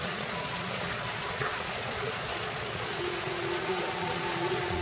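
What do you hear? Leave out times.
Fountain water jets spraying and splashing back into their basins: a steady rush of falling water, with faint held tones over it.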